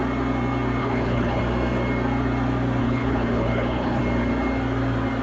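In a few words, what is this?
vacuum cleaner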